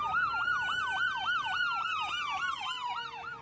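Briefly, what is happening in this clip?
Fire truck sirens. First a siren moves from a slow wail into a fast rapid-fire yelp.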